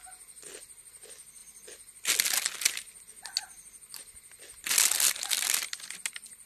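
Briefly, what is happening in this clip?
Plastic snack packet crinkling in loud bursts.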